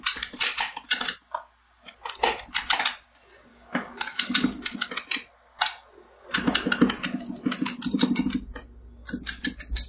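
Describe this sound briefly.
Two metal spatulas chopping and scraping a golden-kiwi ice cream base on the steel plate of a rolled-ice-cream cold pan, in irregular runs of rapid metal taps and scrapes as the base freezes. A steady low hum runs underneath.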